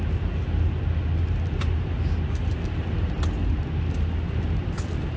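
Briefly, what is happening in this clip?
Steady road noise heard from inside a moving car's cabin: a low, even drone of engine and tyres at cruising speed.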